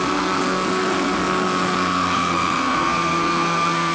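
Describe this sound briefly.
Electric motor and propeller of an FPV RC plane whining steadily under power.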